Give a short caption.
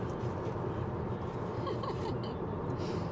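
Steady road and engine noise inside a car moving at motorway speed, a dense low rumble.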